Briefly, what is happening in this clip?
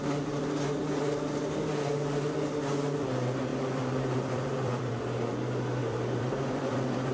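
Oster 1400 W blender motor running, blending a thick cassava cake batter.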